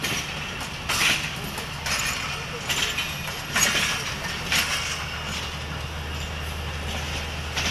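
Steady low hum of an idling diesel locomotive, with the voices of an onlooking crowd and short sharp sounds about once a second.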